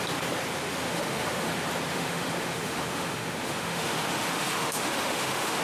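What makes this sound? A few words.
waves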